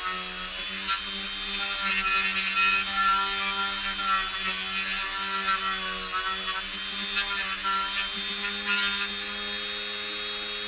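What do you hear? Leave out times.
Mini rotary tool running at a steady speed with a motor whine, its bit grinding down cured epoxy on the plastic contact surface for the load cell of a floor scale; the rasp of the grinding swells and fades as the part is pressed to the bit.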